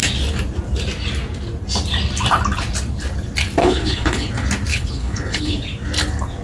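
Close eating sounds of a person eating rice by hand: chewing and wet mouth clicks and smacks, with a sharp louder one about three and a half seconds in, over a steady low hum.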